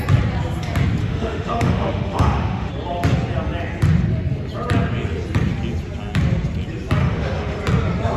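Basketball dribbled on a hardwood gym floor, a bounce a little more than once a second, with voices of players and spectators around it.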